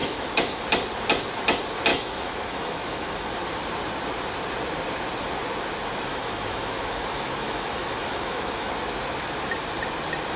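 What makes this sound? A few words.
hammer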